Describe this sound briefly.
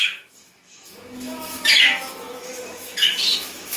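Pet budgerigars calling: a handful of short, sharp chirps and squawks.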